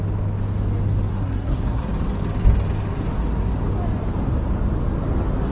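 Shopping-street ambience: a steady low hum with indistinct background voices, and a brief knock about two and a half seconds in.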